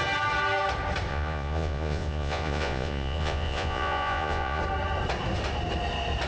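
Wuhan Metro train running on its track, with a heavy low rumble and the clack of wheels over rail joints, and its horn sounding twice, briefly at the start and again for about three seconds.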